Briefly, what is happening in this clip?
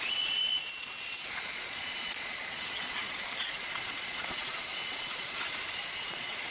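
Tropical forest insect chorus: a steady high hissing buzz with a thin whining tone, swelling and fading in waves.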